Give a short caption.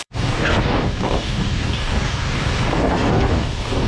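Loud, steady wind rush on the microphone of a moving motorcycle, with a low engine drone underneath.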